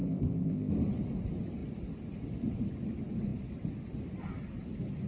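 Thunder rumbling in a long roll that slowly fades.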